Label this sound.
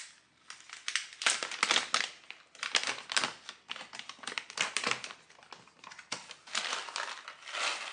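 coffee beans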